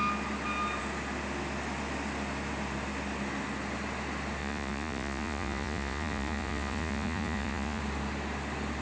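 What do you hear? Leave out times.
Case wheel loader's diesel engine running steadily under load.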